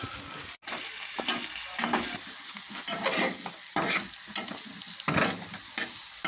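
Cauliflower pieces frying in oil in a steel pan, sizzling steadily, while a spatula stirs and scrapes the pan in repeated strokes. The sound cuts out briefly about half a second in.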